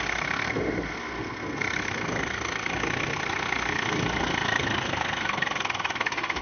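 Swaraj 855 FE tractor's three-cylinder diesel engine running with a steady, rapid firing beat as it pulls a trolley loaded with earth, dipping briefly about half a second in.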